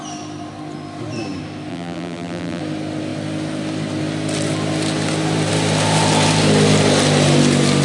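An engine running and growing steadily louder, as of a motor vehicle approaching, loudest near the end. A few short high chirps sound in the first second or so.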